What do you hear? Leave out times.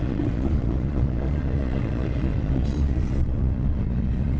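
Double-stack intermodal freight train rolling past close by: a steady loud rumble of steel wheels on the rails with the clatter of the well cars.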